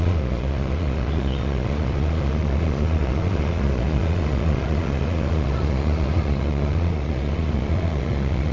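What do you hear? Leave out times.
Diesel power pack of a multi-axle Cometto self-propelled modular transporter running steadily as it creeps along carrying a box-girder launcher crane.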